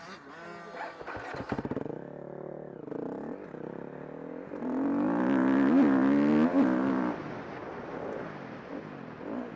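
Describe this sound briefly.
KTM 350 SX-F motocross bike's single-cylinder four-stroke engine being ridden hard on a dirt track.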